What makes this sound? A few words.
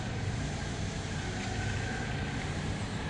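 forklift engine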